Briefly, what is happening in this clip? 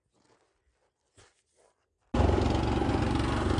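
A portable concrete mixer's small engine runs loudly and steadily while mixing concrete.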